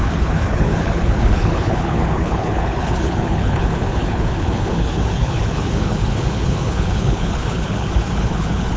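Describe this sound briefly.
Steady street traffic noise: a constant low rumble with no breaks.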